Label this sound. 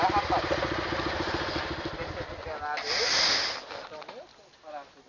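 motorcycle engine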